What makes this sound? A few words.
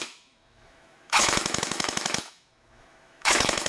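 airsoft gun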